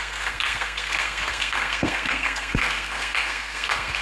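Congregation applauding, the clapping falling into a steady beat of about two claps a second.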